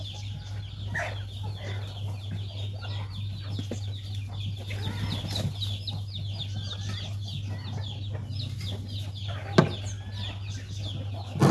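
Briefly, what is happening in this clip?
Background bird calls over a dense high chirping that goes on throughout and a steady low hum. A few short sharp knocks.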